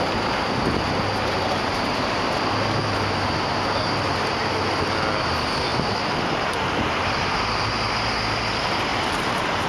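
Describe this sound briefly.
Steady busy-street traffic noise from cars and taxis.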